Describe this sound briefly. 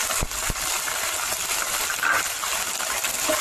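Sliced onions and ginger-garlic paste sizzling in hot oil in a nonstick pot while being stirred with a wooden spatula, a steady hiss.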